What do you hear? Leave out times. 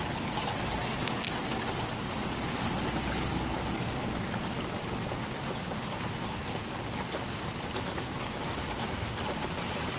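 Steady rain falling, an even hiss.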